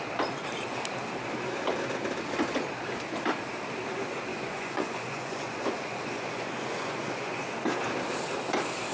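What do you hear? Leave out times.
High Speed Train (InterCity 125) coach rolling slowly into a terminus platform.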